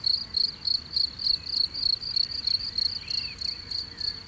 Corbonod, France - Locusts
Locusts are singing in the grass during a hot summer evening in Corbonod, a small village where grape vine are everywhere and beautiful.
June 2017